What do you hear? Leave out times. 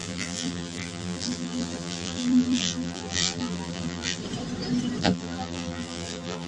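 Steady hum inside a passenger train carriage.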